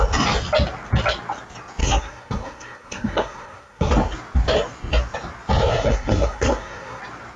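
Computer keyboard typing: irregular runs of key clicks in bursts, with a last keystroke near the end.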